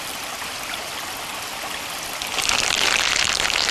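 Plastic zip-top bag crinkling and squelching as raw shrimp are rubbed around inside it in oil and chili spice rub, starting about two and a half seconds in after a near-silent start: a dense run of small crackles.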